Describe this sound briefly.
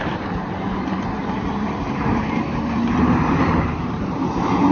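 Road traffic passing through a busy intersection: trucks and a minibus running past.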